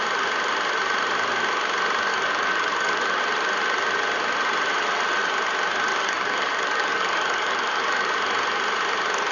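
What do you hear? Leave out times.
8mm film projector running: a steady mechanical whir with a constant high-pitched hum, unchanging throughout. It is not the passing train; the film itself has no sound.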